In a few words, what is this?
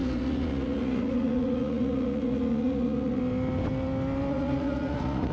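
race car engine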